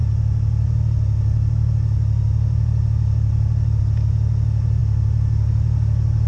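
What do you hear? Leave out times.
Motorcycle engines idling steadily and low, with no change in pitch.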